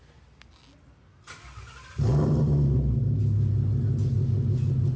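Ford Mustang GT 5.0 V8 started: a brief crank about one and a half seconds in, then the engine catches with a loud flare just after two seconds and settles into a steady idle. It runs through a true dual catback exhaust with X-pipe, downpipes and test pipe, so the catalytic converters are gone.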